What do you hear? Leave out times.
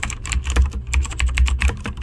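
Rapid typing on a keyboard.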